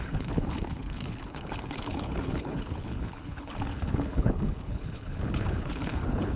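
Mountain bike riding down a rocky dirt trail: wind buffeting the handlebar-mounted microphone over the rumble of tyres on dirt and stones, with frequent clatter and rattles from the bike over rough ground.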